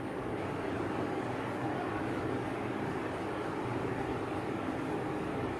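Steady low hum and hiss of room noise, unchanging throughout, with no distinct events.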